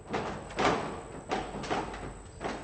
ratingen, cromforder allee, cromford museum - ratingen, cromforder allee, cromford museum 3
zentraler wasserantrieb der cromford web-
maschinen - langsamer anlauf und betrieb
soundmap nrw
topographic field recordings and social ambiences